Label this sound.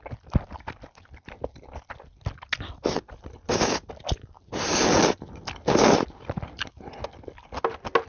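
slurping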